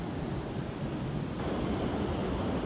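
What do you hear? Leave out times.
Steady rush of a rocky mountain stream, water tumbling over a small cascade.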